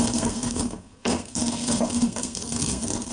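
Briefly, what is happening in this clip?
Stone pestle crushing and grinding coffee beans in a stone mortar: a continuous gritty crunching and scraping, broken by a few brief pauses between strokes.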